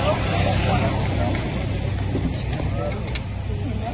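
Steady low rumble of a running engine under faint, indistinct voices, with one short click near the end.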